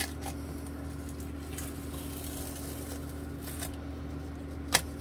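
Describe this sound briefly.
Workbench handling noise while fretboard conditioner is worked into a bass guitar's fretboard by hand and with a cloth.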